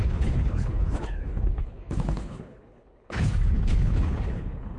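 Rapid, irregular clicking of many camera shutters firing at once, over a low rumble and crowd murmur. The sound drops out briefly about three seconds in, then the clicking resumes.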